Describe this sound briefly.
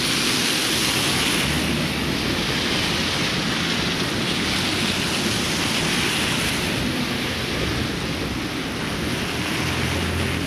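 Outdoor street ambience in a blizzard: a steady rushing noise that swells and eases a few times.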